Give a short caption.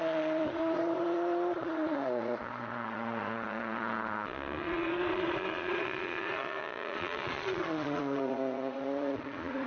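BMW E46 M3's S54 straight-six with a Top Speed muffler and added resonator, driven past in several flybys. The exhaust note climbs with the revs and drops back, either at a gear change or as the car passes. It has a deep tone with little rasp.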